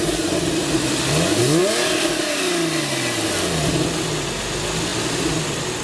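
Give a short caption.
2011 Porsche 911 Carrera GTS 3.8-litre flat-six, fitted with a Fabspeed X-pipe and with its sport exhaust (PSE) valves closed, revved in quick blips.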